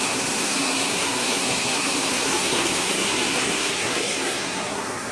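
Car engine idling steadily: a low, even hum under a constant rushing noise.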